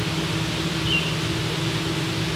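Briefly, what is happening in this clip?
A steady low drone of a running motor.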